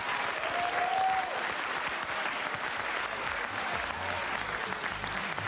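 Studio audience applauding steadily, with a short shout from the crowd about half a second in.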